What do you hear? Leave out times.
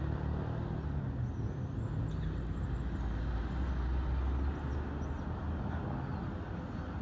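Road traffic.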